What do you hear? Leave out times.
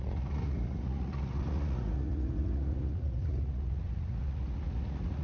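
Motorcycles of a large parade riding past: a steady, loud, low engine rumble, with a few individual engine notes rising and falling over it.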